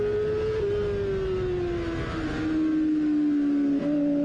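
Yamaha R6 inline-four engine with a GPR Furore exhaust, running at high revs while ridden hard in a race. Its single strong note rises slightly for the first second, then falls slowly, with a brief break about four seconds in.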